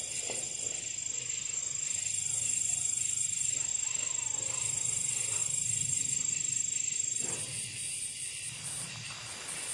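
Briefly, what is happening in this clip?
Night insects trilling.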